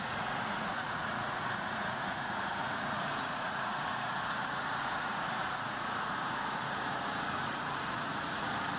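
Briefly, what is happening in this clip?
Several lawn mower engines running steadily together as they pass by.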